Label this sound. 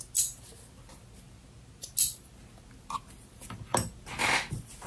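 sewing machine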